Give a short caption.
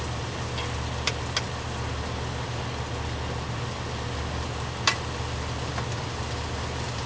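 Parked semi truck's diesel engine idling, a steady low hum. Over it, scattered sharp pops from turkey bacon frying in a pan.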